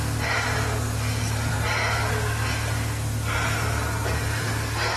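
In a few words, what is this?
breathing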